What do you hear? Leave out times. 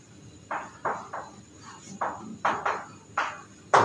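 Chalk writing on a blackboard.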